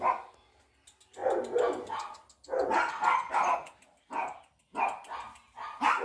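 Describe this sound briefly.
Rottweiler puppies yapping and barking in short, irregular bursts, many in quick succession with brief pauses between.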